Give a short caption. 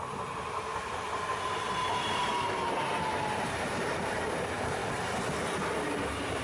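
PESA Elf 2 (36WEd) electric multiple unit passing at speed: a rush of wheels on rail builds up, with a traction-motor whine that falls in pitch as the train goes by and fades away.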